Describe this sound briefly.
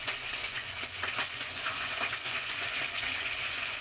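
Sliced onions and green chillies frying in hot oil with a tempering of garlic and curry leaves: a steady, dense sizzle with fine crackles.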